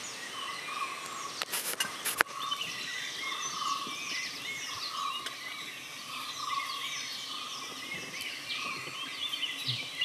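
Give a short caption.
Forest bird chorus: many birds chirping and trilling.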